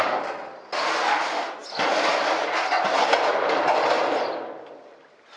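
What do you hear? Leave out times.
Rusty corrugated iron roofing sheet scraping and grating against the roof edge and the sheet below as it is slid down off the roof: a few short scrapes.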